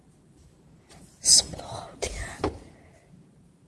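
A person's whisper, a short hissy breath of sound about one and a half seconds in, followed by a few soft noises and faint clicks.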